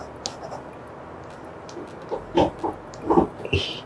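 Ballpoint pen scratching faintly on a paper notepad, then a few short, stifled chuckles in the second half.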